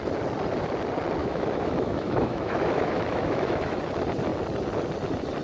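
Ocean surf: large waves breaking and washing up a sandy beach, a steady rush of water that swells a little in the middle.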